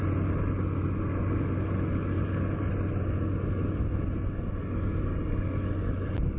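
Kubota DC70 rice combine harvester's diesel engine running steadily while harvesting, a constant low hum with threshing noise.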